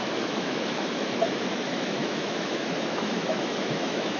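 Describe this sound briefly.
Mountain stream water rushing steadily, with a few faint clicks and knocks here and there.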